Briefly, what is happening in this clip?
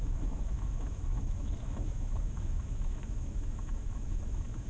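Car cabin noise while driving: a steady low rumble of engine and road.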